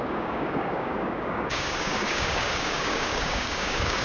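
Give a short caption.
Whitewater rapids rushing around an inflatable kayak, with water splashing against and into the boat and wind buffeting the microphone.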